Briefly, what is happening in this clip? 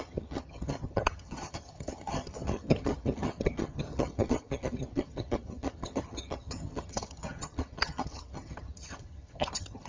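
Close-miked crunching and chewing of crisp, crumbly cookies and puffed-rice bars: a dense, continuous run of crackly bites.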